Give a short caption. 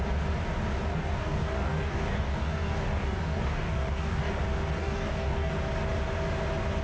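Ship's engine-room machinery with the container ship's Hyundai diesel engine running: a loud, steady drone with a deep rumble.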